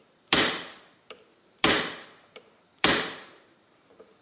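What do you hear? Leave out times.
A hammer tapping a brass punch to drift a HIVIZ fiber-optic front sight sideways into the dovetail of a Ruger 10/22 barrel.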